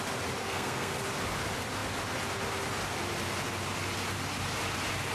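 Tohoku Shinkansen bullet train passing straight through the station at high speed: a loud, steady rush of air and rail noise.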